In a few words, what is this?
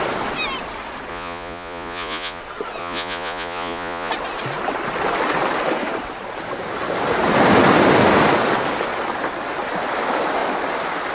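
waves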